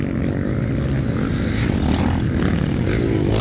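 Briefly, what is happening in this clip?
Motocross bike engines revving on a dirt track, the pitch repeatedly rising and falling as the riders open and close the throttle.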